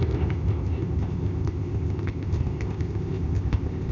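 Steady low rumble of airliner cabin noise heard inside the cabin as the jet taxis slowly toward the gate.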